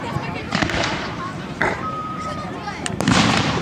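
Aerial fireworks going off: two sharp bangs, about a second in and just after three seconds, with a smaller pop in between.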